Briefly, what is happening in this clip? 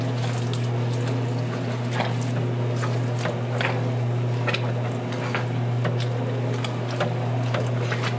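Kitchen work sounds.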